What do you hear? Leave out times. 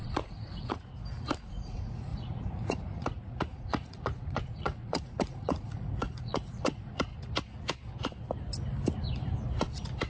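Stihl hatchet chopping green cherry wood, roughing out a spoon blank.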